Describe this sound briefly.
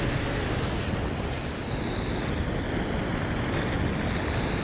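Onboard sound of an EPP foam FPV plane in flight: the electric motor and propeller whine over wind rush.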